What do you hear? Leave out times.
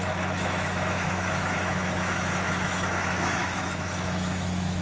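Truck-mounted borewell drilling rig running while drilling: a loud, steady engine drone under a hiss.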